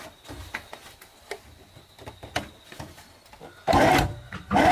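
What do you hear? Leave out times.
Electric household sewing machine stitching fabric.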